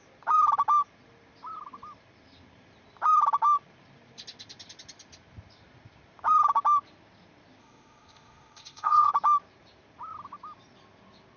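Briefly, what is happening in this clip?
Zebra dove (perkutut) singing.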